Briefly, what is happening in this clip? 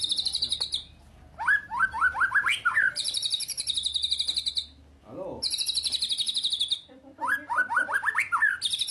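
White-rumped shama singing.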